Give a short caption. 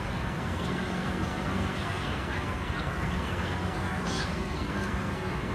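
Steady low rumble of motor traffic, with a few faint high chirps over it.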